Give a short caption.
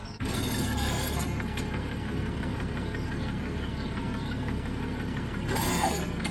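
An engine idling steadily.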